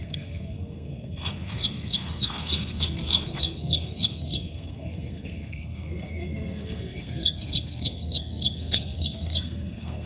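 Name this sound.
bird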